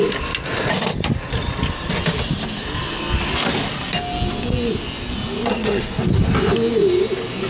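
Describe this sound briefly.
Domestic pigeons cooing continuously, several birds overlapping. Sharp metallic clicks and rattles come from a loft compartment's wire-grille door being handled and opened.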